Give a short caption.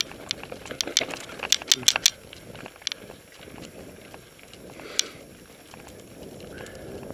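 Mountain bike rolling down a dirt singletrack: rumbling tyre noise with many sharp, irregular clicks and rattles as the bike jolts over bumps.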